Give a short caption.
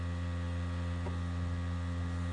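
Mac spinning up as it boots.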